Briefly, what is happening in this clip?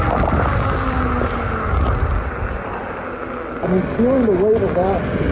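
Electric unicycle hub motor whining as it rides along.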